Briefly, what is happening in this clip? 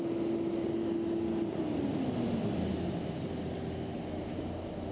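Concrete mixer truck's diesel engine held at high revs at a steady pitch, powering the drum as it discharges concrete.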